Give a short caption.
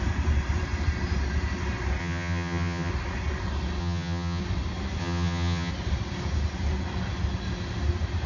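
Freight train of covered hopper cars rolling past: a steady, loud low rumble of steel wheels on rail.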